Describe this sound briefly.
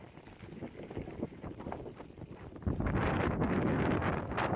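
Wind rushing over the microphone while cycling on a dirt track.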